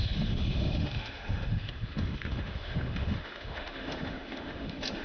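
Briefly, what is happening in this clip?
Mountain bike descending a rocky mountain trail.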